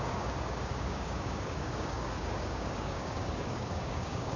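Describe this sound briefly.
Steady background noise from a surveillance camera's audio, an even hiss with a low hum underneath and no distinct knocks or impacts.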